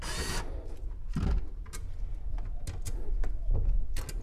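A red Black & Decker 20V lithium cordless drill-driver spins briefly at the start as it runs off one of the fuel-pump cover nuts. After that come a string of small clicks and knocks, one louder and deeper about one and a half seconds in, as the loosened nuts and the plastic access cover are handled.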